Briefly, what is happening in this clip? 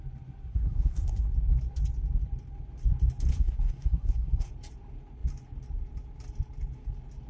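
Engine and road rumble inside the cab of an old Suzuki Carry 1.0 pickup on the move, with a faint steady whine.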